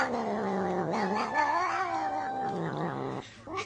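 Domestic cat giving a long, drawn-out weird meow, close to a yowl, its pitch wavering up and down. It breaks off about three seconds in.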